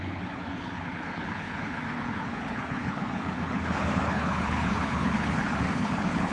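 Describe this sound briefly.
Hoofbeats of a horse working on a sand dressage arena.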